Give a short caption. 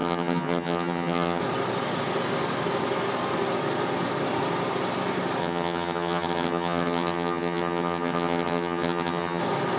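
Chainsaw engine running steadily as it cuts into a tree trunk to fell it, the sound holding at one even pitch and level throughout.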